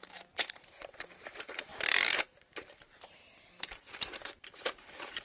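Handling noise: scattered clicks and taps as the plastic instant camera is turned over in the hand, with one loud rubbing rustle lasting under half a second about two seconds in.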